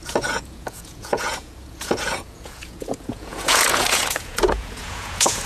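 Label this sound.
knife on cutting board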